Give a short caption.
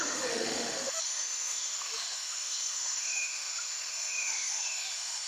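Steady high insect chirring with scattered bird calls, some short and rattling.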